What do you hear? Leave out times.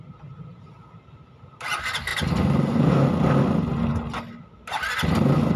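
Bored-up Honda CRF150L single-cylinder four-stroke engine with a newly fitted larger exhaust.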